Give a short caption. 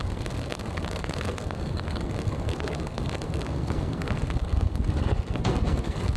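Wind buffeting the microphone, with rain.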